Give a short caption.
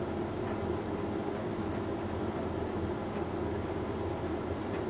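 Hoover Link X Care condenser dryer running mid-way through a Rapid 45 drying cycle: a steady hum and rumble from the turning drum, motor and fan, with a few faint clicks.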